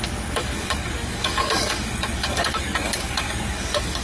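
Scattered sharp clicks and taps from gear being handled around the netted bear, about six in a few seconds at uneven spacing, over a steady low hum.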